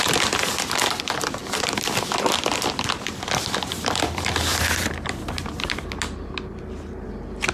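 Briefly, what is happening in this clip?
Crinkling and tearing of packaging, such as aluminium foil or a plastic cheese bag, being handled.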